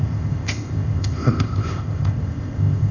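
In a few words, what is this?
bolt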